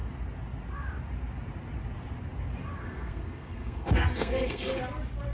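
A soccer ball struck hard once with the foot: a single sharp thud about three and a half seconds in, over a low background hum of wind on the microphone.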